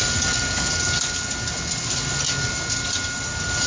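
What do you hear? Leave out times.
Longline fishing boat's machinery running with a steady low rumble and a thin steady whine, while metal hooks and snaps clink irregularly as they are handled on the hook rack.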